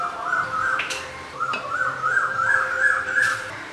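A bird calling: a quick run of short notes, each rising and falling, in two bursts with a brief break between them, with two sharp clicks among them.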